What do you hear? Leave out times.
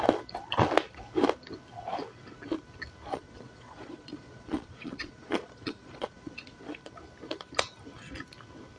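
Close-miked biting and chewing of a dry, crumbly pale patty. Crisp crunches and chewing noises come at irregular intervals, with a few sharper, louder bites among them.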